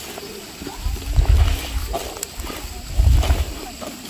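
Wind rumbling on the microphone in two gusts, about a second in and again past three seconds, over a faint rustle of the open field.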